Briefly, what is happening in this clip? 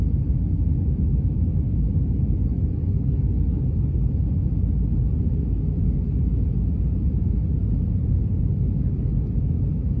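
Steady low rumble inside the cabin of an Airbus A319 airliner descending on approach: engine and rushing-air noise heard from a window seat, with no change in level.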